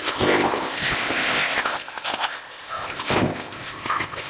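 Rustling of fabric gear bags being handled and lifted, with two sharp knocks later on as gear bumps against the van. A faint low hum runs under the second half.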